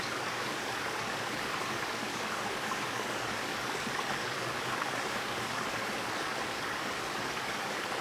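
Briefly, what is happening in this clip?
A stream running, a steady rush of flowing water.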